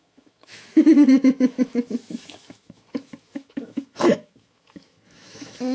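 A girl giggling in quick pulses for about a second and a half, then scattered small mouth clicks while chewing chocolate, one sharper click, and a short hummed vocal sound near the end.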